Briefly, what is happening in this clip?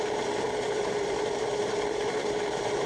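Small Prolex electric food processor running steadily at one speed, its blades chopping onions to a pulp: a constant motor whine over the whirring of the chopped onion.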